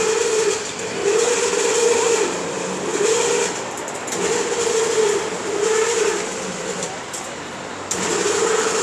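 Pivot of a swing-boat amusement ride squeaking as the gondola swings, in repeated drawn-out squeaks roughly once a second; the ride is described as faulty.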